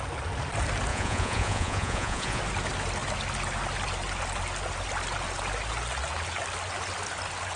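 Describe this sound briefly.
Small woodland brook running over rocks.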